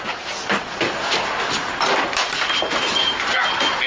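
A man hurrying from a table to a door: chair and footstep scuffs and scattered knocks, with a louder clatter about halfway through and brief grunts.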